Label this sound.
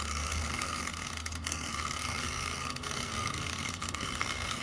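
MIG welder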